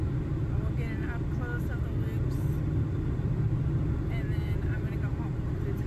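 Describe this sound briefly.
Steady road and engine rumble heard from inside a moving car's cabin, with faint, short snatches of voice coming and going over it.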